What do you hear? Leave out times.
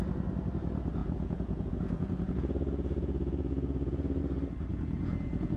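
Kawasaki Z250 parallel-twin engine running at low revs as the bike rolls slowly.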